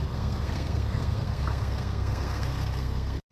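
Truck diesel engine running with a steady deep rumble, heard from inside the cab as the truck drives slowly onto a weighbridge. The engine sound cuts off abruptly near the end.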